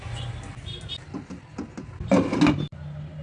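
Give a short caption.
Kitchen sounds.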